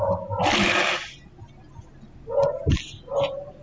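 A man sneezing once, a sharp noisy burst lasting under a second, followed a couple of seconds later by a few short vocal sounds and a soft thump.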